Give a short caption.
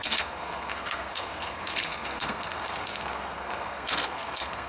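Sulcata tortoise crawling over dry sticks, leaves and paper debris.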